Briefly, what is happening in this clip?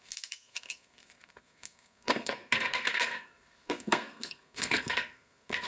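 Chrome steel sockets and hand tools clinking and clicking against each other and the tin case as they are picked up, handled and set back down.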